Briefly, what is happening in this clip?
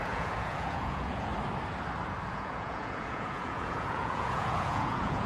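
Cars passing one after another on a highway, the tyre and engine noise swelling and fading with each pass.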